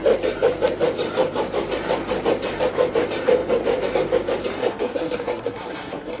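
A 15-inch gauge steam locomotive working, its exhaust beating in a steady rhythm of about four chuffs a second, fading away near the end.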